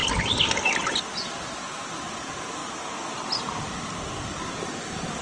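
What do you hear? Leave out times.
Short bird chirps and a few clicks and knocks.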